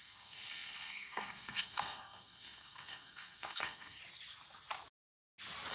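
Steady high-pitched drone of insects. A few soft clicks and taps come over it, the sharpest about two seconds in. The sound cuts out for half a second near the end.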